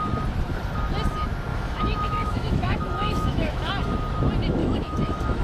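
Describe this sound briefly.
Backup alarm of heavy construction equipment beeping: one steady tone repeated in even pulses, over a low engine rumble.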